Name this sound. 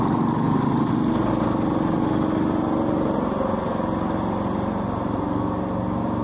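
motorcycle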